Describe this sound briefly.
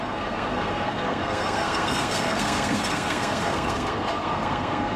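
Metal lathe boring a 4140 steel hollow bar: a steady machining noise with held tones from the cut.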